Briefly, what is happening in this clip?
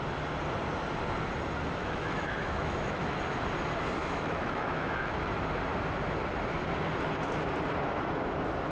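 Jet engines of a Boeing 747-400 landing.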